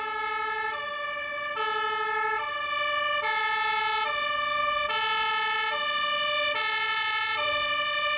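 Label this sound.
fire engine siren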